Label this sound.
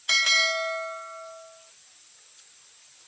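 bowl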